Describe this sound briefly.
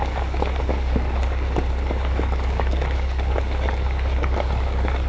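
Low, steady hum of a slow-moving vehicle's engine over a dense crackle of crunching gravel.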